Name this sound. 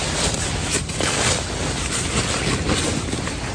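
sleeping bag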